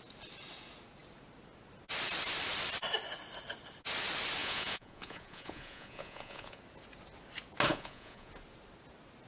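Two bursts of static hiss, each about a second long and a second apart, with a short, fainter sound between them. Near the end comes a single sharp thump, the loudest sound.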